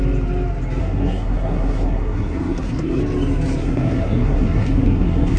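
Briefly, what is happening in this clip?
A tractor's diesel engine running under load while towing a stuck tractor, heard from inside the cab as a steady low rumble whose pitch drifts slowly.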